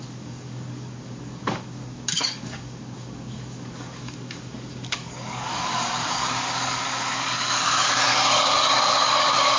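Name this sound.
heat gun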